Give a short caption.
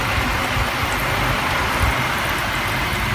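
A steady hiss of running or splashing water.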